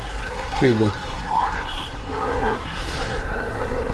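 Vehicle horns honking in street traffic over the steady rumble of a motorcycle's engine and road noise. A short horn sounds about two and a half seconds in, then a longer held horn starts near the end.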